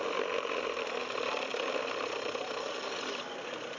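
A robot's electric drive motors and gearing running, with trade-show hall noise behind. The higher part of the noise stops shortly before the end.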